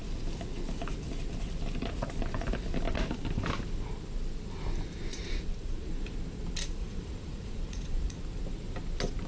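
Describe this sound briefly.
A No. 2 Phillips screwdriver turned by hand, driving screws into the plastic casing of a mannequin's arm: irregular light clicks and scrapes, with a few sharper knocks.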